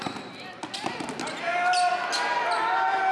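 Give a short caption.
Basketball dribbled and bouncing on a hardwood gym floor during play, with players and spectators shouting and calling out.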